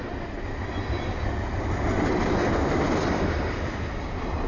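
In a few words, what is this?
freight train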